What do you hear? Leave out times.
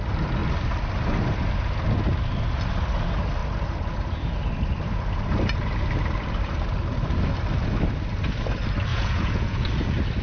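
Nuffield 3/42's 2.8-litre three-cylinder diesel engine running steadily under load, pulling a two-furrow reversible plough through stubble.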